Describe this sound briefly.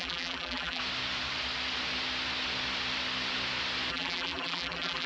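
Wall-mounted fan running steadily: an even rushing hiss with a low motor hum underneath.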